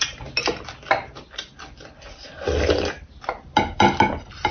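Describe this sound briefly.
Metal chopsticks clinking and scraping against a glass bowl of noodle soup, with a few longer stretches of slurping noodles and chewing.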